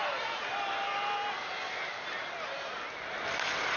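Steady ballpark crowd noise with scattered fans' voices, then, about three and a half seconds in, a single sharp crack of a baseball bat squarely hitting a pitch.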